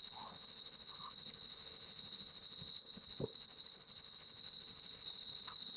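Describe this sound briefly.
A dense chorus of insects shrilling steadily, an unbroken high-pitched buzz with no pulses or pauses.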